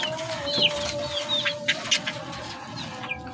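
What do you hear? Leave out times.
Budgerigars chirping over and over in quick, short falling notes.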